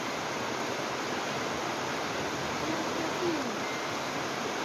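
Heavy typhoon rain pouring steadily on trees and a roof, a dense, even hiss.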